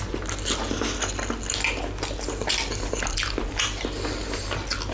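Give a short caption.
A man chewing and biting close to the microphone as he eats spicy fish curry and chicken pulao with his fingers: a dense, irregular run of wet mouth clicks.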